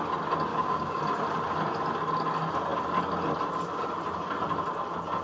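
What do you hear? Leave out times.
Motorised rubber-sheeting roller mill running steadily as slabs of coagulated latex are fed through its rollers to be pressed into thin sheets.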